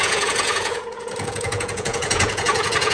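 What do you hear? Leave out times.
Wood lathe running with a steady hum while a hand-held turning tool cuts into a spinning wood blank, making a coarse, continuous cutting and scraping noise. The sound breaks off abruptly for a moment about a dozen times.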